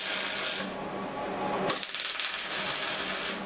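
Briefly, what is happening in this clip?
MIG welder laying tack welds that join a thin steel sheet to angle iron: the arc crackles in three bursts with short pauses between them.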